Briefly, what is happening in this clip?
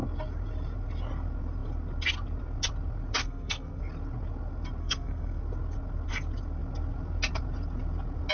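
Eating by hand from a glass dish of fish soup: scattered sharp clicks and smacks from mouth and fingers.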